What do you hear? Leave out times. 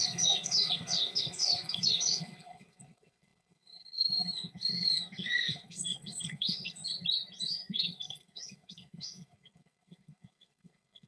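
A songbird singing two long phrases of rapid, repeated high chirping notes.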